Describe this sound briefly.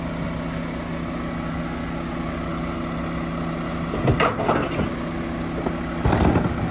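Mack LEU garbage truck's diesel engine idling as the truck stops.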